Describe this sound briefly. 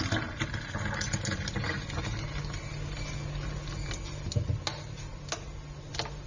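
A metal spoon stirring and scraping wet blended tomato pulp against a stainless steel mesh strainer.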